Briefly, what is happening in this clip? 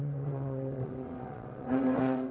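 BMW M4 GT4 race car's twin-turbo straight-six heard from inside the cockpit, pulling hard up through the gears with a sharp drop in pitch at each of three upshifts.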